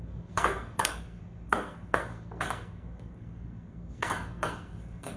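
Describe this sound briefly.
Table tennis ball being served long and fast: sharp clicks of the paddle striking the ball and the ball bouncing on the table, coming in quick groups of two or three, several serves in a row. A steady low hum runs underneath.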